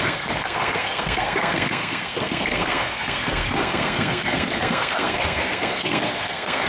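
A pack of radio-controlled banger race cars with ABS plastic bodies racing on a carpet track: a steady whirr of motors and tyres, with frequent sharp clacks as the cars knock into each other and the track barriers.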